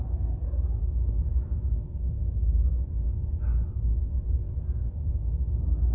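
A low, steady rumble, with a few faint brief sounds above it about halfway through.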